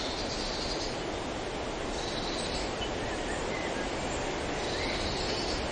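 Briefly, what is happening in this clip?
Outdoor nature ambience.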